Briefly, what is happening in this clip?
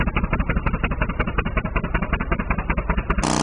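Royal Enfield Interceptor 650's 648 cc parallel-twin engine running with its silencers off, very loud, revved hard for a burnout.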